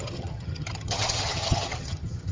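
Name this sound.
crinkling sheet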